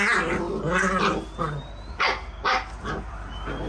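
Puppies yelping and whining in play: a wavering whine at the start, another call about a second in, then two short, sharp yips a little over two seconds in.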